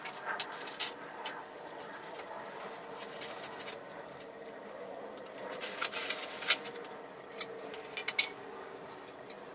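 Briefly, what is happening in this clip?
Irregular clicks, knocks and light rattles of metal parts being handled around a bandsaw lying on the floor.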